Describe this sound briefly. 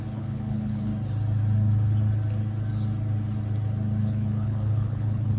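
Steady low hum of a running motor, with a few faint clicks above it.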